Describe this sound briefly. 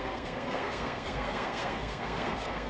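Car wash running.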